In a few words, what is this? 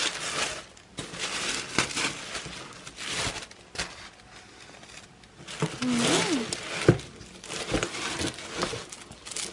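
tissue paper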